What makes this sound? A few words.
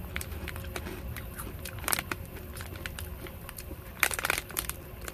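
snack crunching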